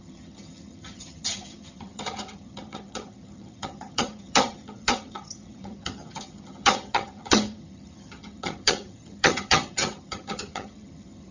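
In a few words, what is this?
computer case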